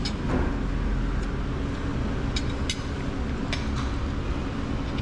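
A few light clinks of a spoon and fork on a plate, over a steady low rumble.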